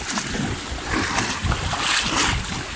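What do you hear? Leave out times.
Wind buffeting the microphone over shallow seawater splashing and sloshing irregularly.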